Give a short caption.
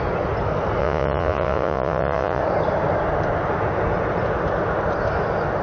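Steady roar of jet aircraft engines running across an airport ramp, with a low rumble underneath.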